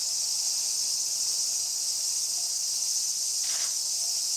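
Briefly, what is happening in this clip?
A steady, unbroken, high-pitched chorus of summer insects. Four faint, short clicks sound over it.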